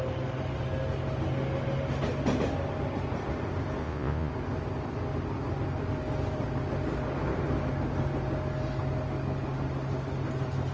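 Tobu 9000-series electric train running, heard from inside the car: steady rumble with a held whine from its traction motors and drive. One sharp knock about two and a half seconds in.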